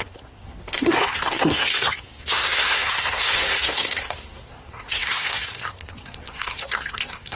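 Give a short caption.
Water poured from a plastic mug into a steel bowl of cut tilapia pieces, with hands sloshing and rubbing the fish in the water.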